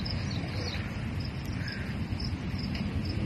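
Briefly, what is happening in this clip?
Insects chirping steadily in a fast, high, pulsing trill over a low, even background rumble, with a few brief bird chirps now and then.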